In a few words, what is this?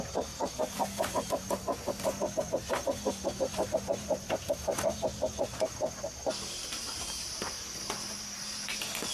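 farm animal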